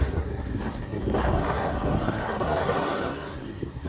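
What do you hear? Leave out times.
Wind buffeting the microphone as the camera skis downhill at speed.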